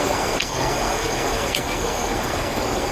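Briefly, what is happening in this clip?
Sharp clicks of quartzite being knapped.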